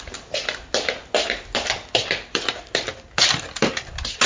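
Footsteps on a hard floor: a run of light, irregular taps and clicks, about two or three a second, with a louder thump near the end.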